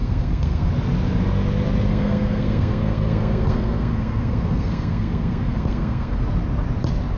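A futsal ball kicked on artificial turf: sharp knocks about three and a half, five and a half and six and a half seconds in, the last the loudest, over a steady low rumble.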